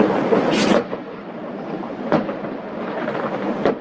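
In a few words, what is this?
fireworks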